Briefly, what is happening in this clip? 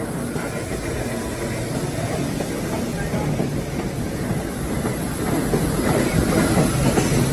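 A New York City subway train running on the rails, its rumble and wheel clatter growing steadily louder.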